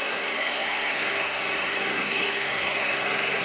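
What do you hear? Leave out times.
Corded electric drill spinning a hole saw through pallet wood.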